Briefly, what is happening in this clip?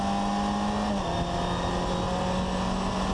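VW Fun Cup race car's engine heard from inside the cockpit at racing speed, with wind and road noise. The note holds steady at high revs.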